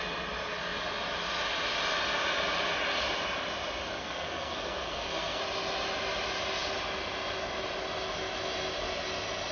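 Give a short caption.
Airbus A320-232's IAE V2500 turbofan engines running at low, steady power as the airliner taxis, a steady jet whine over engine rush.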